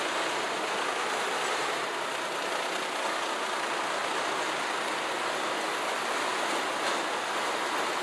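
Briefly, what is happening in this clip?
Truck-mounted Heizohack wood chipper running loud and steady, chipping wood, with a few short cracks along the way.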